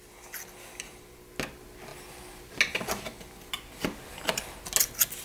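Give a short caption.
Aluminium foil tape crinkling as it is handled and pressed down, with scissors snipping through it several times.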